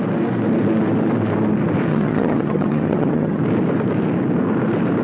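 Old newsreel soundtrack of an air raid: a steady, dense rumble of bombing, with no single blast standing out.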